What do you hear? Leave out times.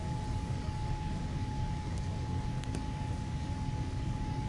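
Boeing 787 Dreamliner cabin noise in flight: a steady, loud rush of airflow and engine drone, with a steady high hum running through it.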